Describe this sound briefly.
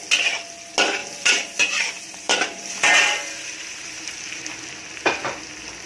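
A metal ladle scraping and knocking against a metal wok, stirring onion and garlic frying in butter.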